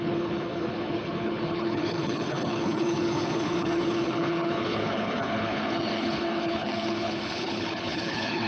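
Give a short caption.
Siemens Desiro RUS 'Lastochka' electric multiple unit pulling out of the station: a steady hum.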